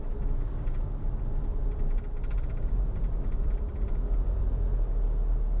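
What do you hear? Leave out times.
Car driving, a steady low rumble of engine and road noise.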